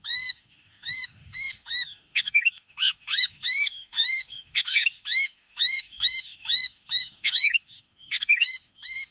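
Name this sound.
bulbul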